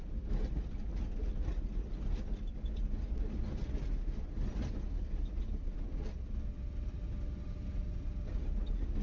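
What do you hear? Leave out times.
Steady engine and road rumble of a vehicle driving over a rough dirt road, with frequent short knocks and rattles from the bumps.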